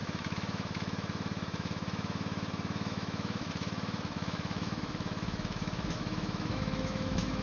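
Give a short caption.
Small petrol-engine water pump running steadily, its engine firing in a fast, even beat while it pumps water out of a pond.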